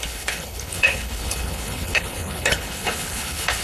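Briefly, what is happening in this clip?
Pork belly slices frying in hot oil in a pan: a steady sizzle full of crackling pops of spitting fat.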